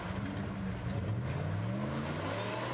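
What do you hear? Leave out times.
Off-road 4x4's engine revving under load.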